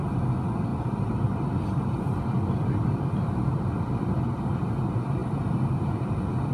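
Steady low rumble of a car's engine and road noise heard from inside the cabin as the car rolls slowly forward.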